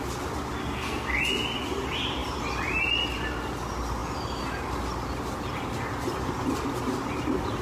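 A small bird gives a few short rising chirps, a second and a half to three seconds in, over a faint steady low hum.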